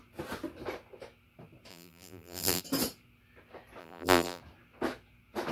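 Irregular clattering and rustling of tools and parts being handled, several separate knocks with the loudest a little over three and a half seconds in.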